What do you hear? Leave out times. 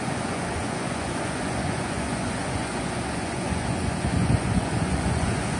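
Wind buffeting a phone's microphone.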